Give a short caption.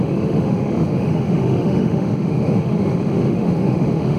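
Steady cabin noise of an Embraer 190 airliner in flight: an even, low rush from its twin GE CF34-10E turbofan engines and the air streaming past the fuselage, unchanging throughout.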